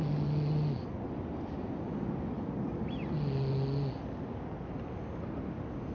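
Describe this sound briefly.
An orange-and-white cat snoring loudly in its sleep.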